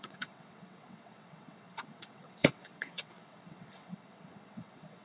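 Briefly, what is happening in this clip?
Paper flash cards being handled and swapped by hand.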